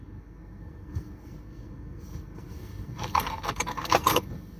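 Small metal objects jingling in a brief cluster of clinks about three seconds in, over a steady low hum inside a car.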